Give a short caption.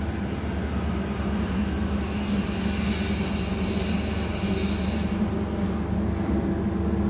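Mantsinen 95 hydraulic material handler running steadily with a constant hum as it slews and lifts its grab.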